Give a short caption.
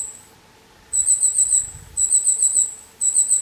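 Goldcrest calling: a long series of short, very high, thin call bursts, each a quick run of a few notes, given in loose groups with short pauses between.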